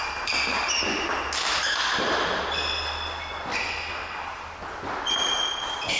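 Several short high squeaks of rubber shoe soles on the sports floor as table tennis players move about between points, with a few light taps of the ball.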